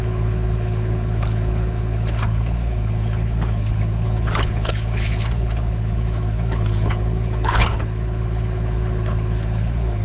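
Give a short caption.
Yanmar SV17 mini excavator's diesel engine running steadily under load, with a hydraulic whine that dips in pitch now and then as the controls are worked. Scattered sharp knocks and scrapes of the bucket against concrete and stone.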